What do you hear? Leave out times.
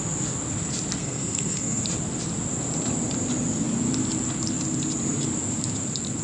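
A kitten crunching dry kibble: many small, irregular crunches and clicks.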